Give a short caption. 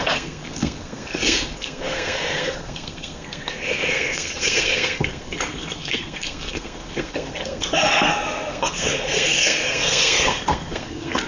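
Two people eating soft boiled scorched-rice porridge (nurungji) and side dishes: chewing, with scattered short clicks of chopsticks and spoons against ceramic bowls.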